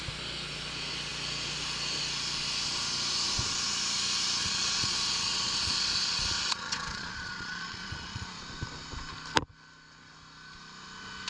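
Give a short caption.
Pressure washer running.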